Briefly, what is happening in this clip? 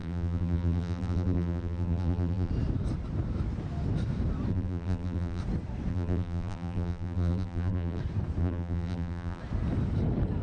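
Wind buffeting the camera's microphone: a loud, low rushing noise that rises and falls in gusts throughout.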